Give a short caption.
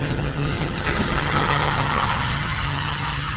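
A motor vehicle passing on a rain-soaked road, its tyres hissing through standing water.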